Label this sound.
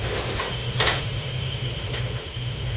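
bike clamp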